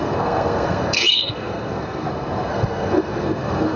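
Busy market din: a small pickup truck's engine running as it moves slowly along the aisle, amid the chatter of people. A brief high squeak about a second in.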